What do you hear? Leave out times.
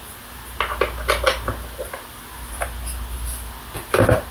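Light plastic clicks and knocks as a robot vacuum's main roller brush and brush guard are handled.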